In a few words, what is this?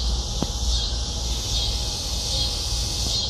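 insects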